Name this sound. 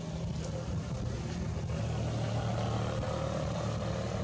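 vehicle engine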